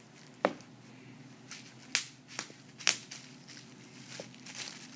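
Plastic bubble wrap crinkling and snapping under a cat's paws as it moves about on it, with several sharp snaps spread over a few seconds, the loudest a little over two and three seconds in, and a patch of soft crinkling near the end.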